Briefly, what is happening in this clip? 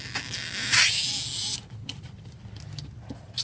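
Scissors (transfer trimmers) cutting through a plastic-backed stencil transfer sheet.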